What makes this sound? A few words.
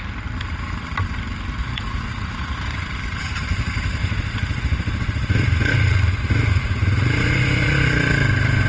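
ATV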